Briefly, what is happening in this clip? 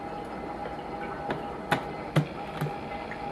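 A baby's hands patting and tapping a laptop's keys and touchpad: a handful of scattered sharp clicks and taps.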